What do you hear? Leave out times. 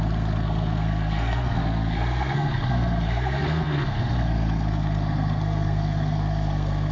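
1948 Bedford truck's six-cylinder engine running, its revs dipping and rising a few times. It is running rich, drinking a lot of fuel by the owner's account.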